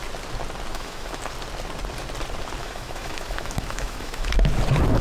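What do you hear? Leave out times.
Rain pattering steadily outdoors, with many individual drops ticking.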